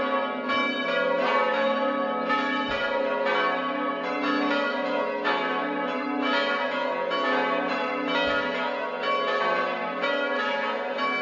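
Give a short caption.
Full peal of five electrified swinging church bells tuned to an F-sharp major scale, all ringing together.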